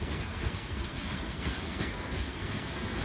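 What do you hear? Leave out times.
Freight train cars rolling past close by, their wheels on the rails making a steady low rumble with a few sharp clicks scattered through.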